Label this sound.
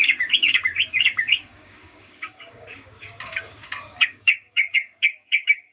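bulbul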